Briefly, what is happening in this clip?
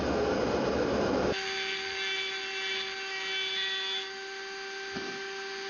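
Workshop power-tool sounds in several short cuts.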